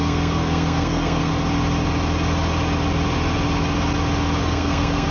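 Steady drone of an RV-14's engine and propeller heard inside the cockpit in flight: an even hum with several constant low tones and no change in pitch.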